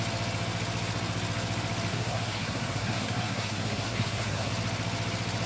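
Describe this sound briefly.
Ursus C-330 tractor's two-cylinder diesel engine running steadily under load while pulling a plough through soil, heard from inside the cab.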